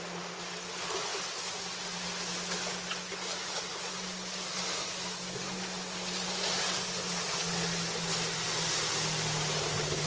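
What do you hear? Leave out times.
Choppy water and wind.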